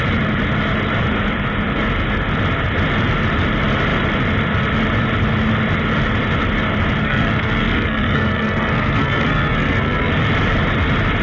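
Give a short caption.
Honda CBR1000RR sportbike's inline-four engine running at highway speed under a heavy rush of wind on the onboard microphone.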